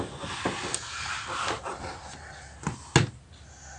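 Handling noise of a plastic Playmobil figure being moved by hand: soft rustling and small clicks, then two sharp knocks close together about three seconds in as the figure is set down on the tabletop.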